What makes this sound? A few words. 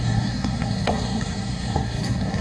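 impact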